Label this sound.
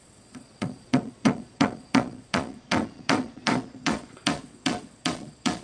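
hand tool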